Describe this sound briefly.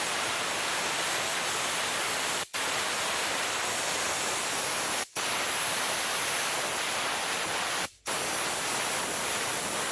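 Optima Steamer steam gun blasting a jet of steam against a brick wall, a loud, steady hiss.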